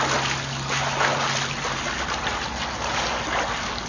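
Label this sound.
swimmer splashing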